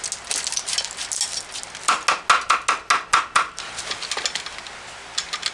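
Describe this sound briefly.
A circular saw running with its blade note falling.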